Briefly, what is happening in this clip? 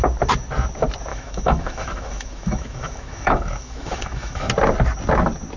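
Car rear seat back sections being shifted and pushed into place by hand: rustling and scraping of the carpeted seat panels with several sharp knocks as the frame bumps against its mounts.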